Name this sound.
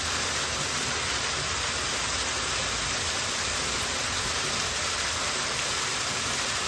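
pool water jets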